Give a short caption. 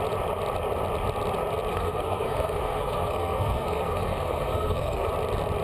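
Steady wind and road noise on a handlebar-mounted old GoPro Hero HD as a road bike rides at speed in a group: an even, unbroken rush.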